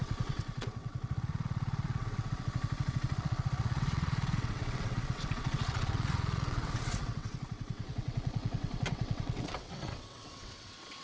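Yamaha motorcycle engine running with a rapid, even low pulse as the bike is ridden slowly, swelling briefly about one and six seconds in, then cutting out about nine seconds in, followed by a couple of clicks.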